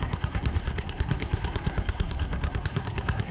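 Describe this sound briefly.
Two-wheel hand tractor's single-cylinder diesel engine running steadily with a rapid, even chug as it drives its cage wheels through sticky paddy mud.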